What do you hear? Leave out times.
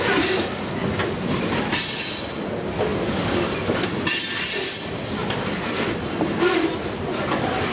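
Freight train's open-top hopper cars rolling past close by.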